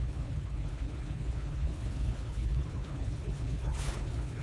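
Steady low rumble, with a brief rustle about three and a half seconds in.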